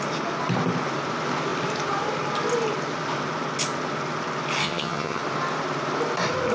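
Eating at the table: a metal spoon and fork clinking a few times against a plate and bowl, with wet chewing and mouth sounds over a steady background hiss.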